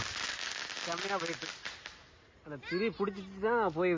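Sky-shot aerial firework bursting overhead in a rapid crackle of many small reports lasting about two seconds, then dying away. Voices call out over the crackle and again near the end.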